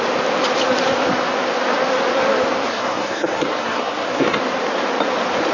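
A colony of honeybees buzzing steadily from an open brood box. A few light knocks come a little past the middle.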